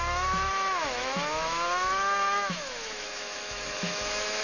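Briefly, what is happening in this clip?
A homemade Lego turbine, a rectangular rotor spun by a vacuum cleaner's suction, whining and revving like an engine.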